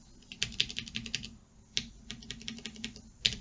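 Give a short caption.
Bare Cherry MX Brown switches on a Cooler Master MasterKeys Pro S RGB, keycaps removed, pressed by finger in short runs of clicks with pauses between. Unlubed switches are set against freshly lubed ones.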